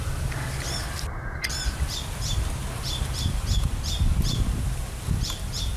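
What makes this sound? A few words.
bird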